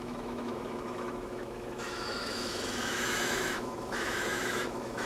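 Delta benchtop drill press running, its 1¼-inch Forstner bit boring a flat-bottomed hole into MDF. The motor hum runs throughout, and the cutting noise of the bit starts about one and a half seconds in, breaking off twice for a moment as the feed is eased, before the motor winds down.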